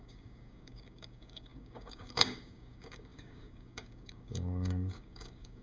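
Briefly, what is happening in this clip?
Small metallic ticks and clicks of a tiny screwdriver turning the screws out of a polished aluminium phone surround frame.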